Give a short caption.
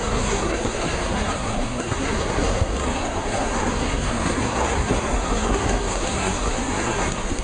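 Freight train of tank cars rolling by: a steady rumble of steel wheels on rail, with a few sharper clacks.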